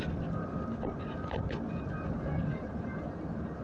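Steady low rumble of a moving vehicle heard from inside the cabin, with a few sharp clicks about one to two seconds in.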